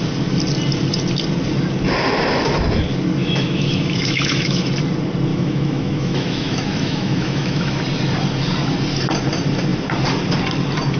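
Milk poured into a hot nonstick pan of butter-and-flour roux, with a splash lasting about a second, about two seconds in. Then a silicone spatula stirring the sauce, with a couple of light taps near the end.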